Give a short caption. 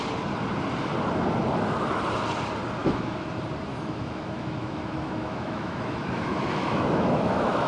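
Distant diesel freight locomotives with their train, a steady rumbling drone that swells and fades several times.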